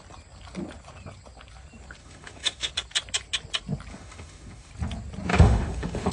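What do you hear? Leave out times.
Several puppies eating together from a bowl.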